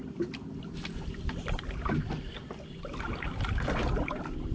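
Small fishing boat at sea: a steady low hum with wind buffeting the microphone, and scattered clicks and knocks of gear on the hull, the sharpest about two seconds in.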